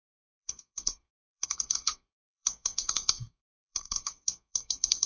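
Razer Viper Ultimate wireless gaming mouse's buttons clicked in quick runs: about six bursts of sharp clicks, some rattled off several to the second.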